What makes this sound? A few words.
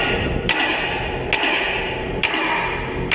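hammer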